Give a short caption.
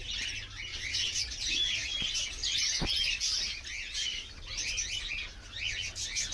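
A flock of caged lovebirds chirping and chattering continuously, many high, rapid calls overlapping.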